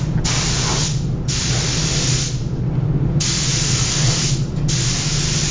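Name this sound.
spray gun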